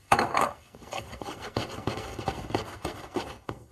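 A utensil scraping and knocking against a wok as fried rice is stir-fried quickly, a fast run of scrapes and clinks that stops shortly before the end.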